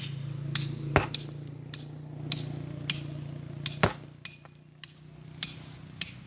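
Hammer blows in manual stone splitting: sharp, ringing metallic clinks of steel striking rock, about two a second.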